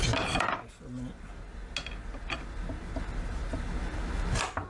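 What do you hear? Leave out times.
Light metallic clinks and taps of steel air-rifle parts being handled and fitted together.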